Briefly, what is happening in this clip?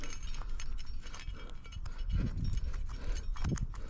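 Rock-climbing gear (carabiners and cams on a harness rack) clinking and jangling together in quick, irregular clicks over a steady low rumble.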